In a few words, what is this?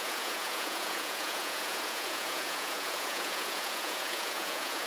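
water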